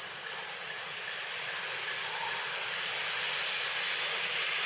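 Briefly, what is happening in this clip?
Steady high-pitched hiss of forest ambience.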